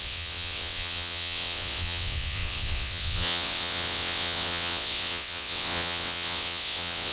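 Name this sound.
steam locomotive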